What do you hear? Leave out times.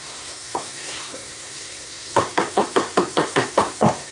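Cold water running from a kitchen faucet as salmon is rinsed under it, a steady rush.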